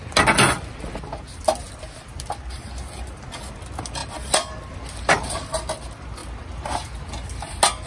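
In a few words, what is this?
charcoal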